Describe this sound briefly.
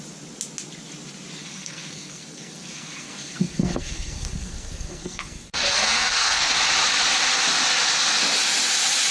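Chopped onion tipped into hot tempering oil in a kadhai and frying.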